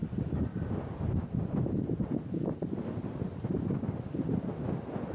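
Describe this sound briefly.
Gusty wind buffeting the microphone.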